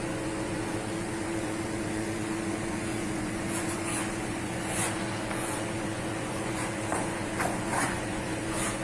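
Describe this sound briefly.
Steady machine hum with a few fixed tones, from bakery equipment running.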